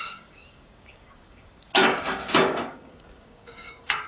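Metal cooking utensils clattering and scraping against the steel plate and folding stove, with a loud burst of two clanks about two seconds in. A single sharp metallic click follows near the end.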